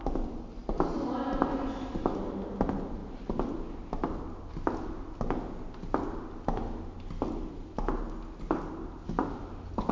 Muzej norosti, Museum des Wahnsinns, Trate, Slovenia - with clogs, walking the rooms
listening to the rooms, echoing them with clogs, just a decade ago madhouse was here, now castle is empty most of the time, silently waiting for the future, listening to lost voices ...
Zgornja Velka, Slovenia, 3 June